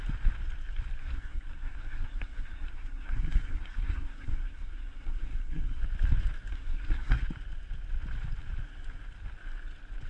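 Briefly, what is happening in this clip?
Mountain bike descending a dirt singletrack at speed: wind noise buffets the microphone under a constant low rumble, with frequent knocks and rattles as the bike jolts over bumps in the trail.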